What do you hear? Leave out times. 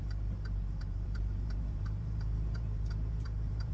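Semi truck's diesel engine idling steadily, heard inside the cab as a low hum.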